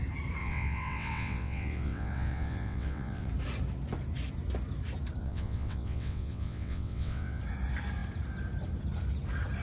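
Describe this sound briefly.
Farmyard ambience: a steady high insect drone, with a rooster crowing faintly now and then.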